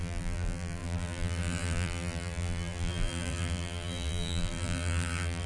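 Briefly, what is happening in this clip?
Engine running steadily, a loud low hum under a broad rushing hiss.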